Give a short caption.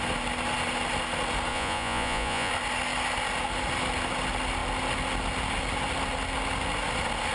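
Motorcycle running at a steady pace, its engine holding a constant note under a steady rush of noise.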